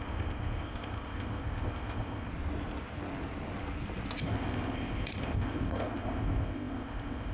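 Steady low rumble from riding a bicycle along a snowy road, with a faint steady hum, broken by two sharp clicks about four and a half and five and a half seconds in and a fainter one shortly after.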